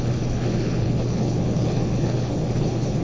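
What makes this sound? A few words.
hum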